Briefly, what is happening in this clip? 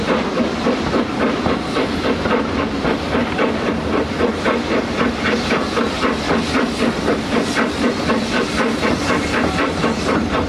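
Steam locomotive hauling a train, heard from an open carriage window: a fast, even beat of exhaust chuffs over a steady rumble of the coaches and wheels on the rails.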